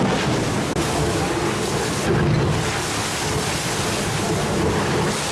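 Seawater breaking over and sluicing across the deck of an ocean racing yacht in heavy seas, with spray and wind: a dense, steady rush of water.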